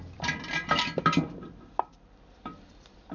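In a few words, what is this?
transmission parts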